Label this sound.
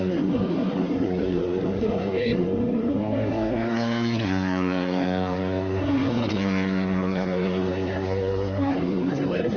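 racing motorcycle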